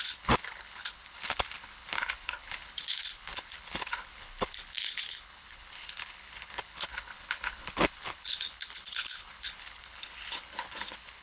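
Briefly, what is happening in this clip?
Small metal bolts clicking and clinking against a black CPU-block mounting bracket as they are handled and fitted into its holes: several short clusters of sharp clicks with pauses between.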